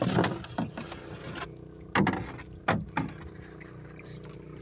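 Wooden paddle strokes on a small outrigger canoe: three sharp splashing knocks as the blade digs into the water and bumps the hull, over a steady low hum.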